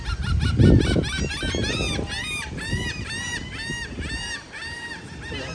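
A crowd of gulls calling over one another, many short arched cries in quick succession from several birds. A loud low rumble on the microphone about a second in.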